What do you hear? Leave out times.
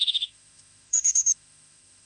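Small songbirds calling and singing.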